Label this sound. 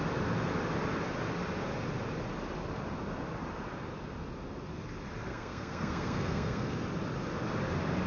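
ocean surf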